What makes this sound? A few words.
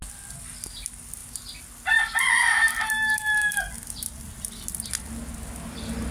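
rooster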